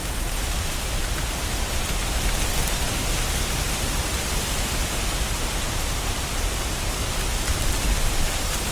Tempelhofer Feld, Berlin, Deutschland - mid autumn, light wind
place revisited, end of October. Crows start to gather in the hundreds (can't be heard in this recording...)
(Sony PCM D50, DPA4060)
Berlin, Germany, 27 October 2018